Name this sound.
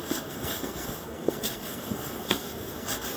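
footsteps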